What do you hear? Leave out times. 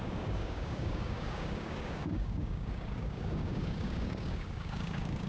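Wind buffeting the microphone and water rushing past a speedboat under way through the surf, a steady loud rumble.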